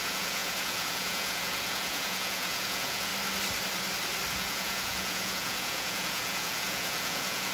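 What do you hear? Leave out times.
Aquarium equipment running: the steady hum and hiss of internal power filters and bubbling water.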